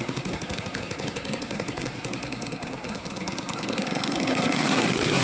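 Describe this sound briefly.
1963 Harley-Davidson Panhead V-twin motorcycle being ridden past, its engine pitch rising and falling with the throttle.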